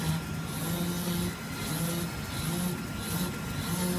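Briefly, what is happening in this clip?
CNC vibration-knife cutting machine cutting corrugated cardboard: a steady mechanical hum with a low buzz that starts and stops in many short spurts.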